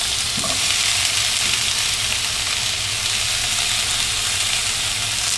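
Tomato wedges sizzling steadily in hot oil in a frying pan. A few sharp crackles near the end come as sliced onion goes into the pan.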